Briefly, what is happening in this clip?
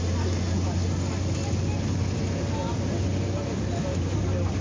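A vehicle's engine running while under way in city traffic.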